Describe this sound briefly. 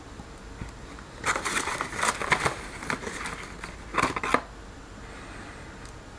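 A cardboard box being opened and unpacked by hand: crinkling and rustling of cardboard and packaging, with knocks and clicks as small plastic bottles are lifted out and set down.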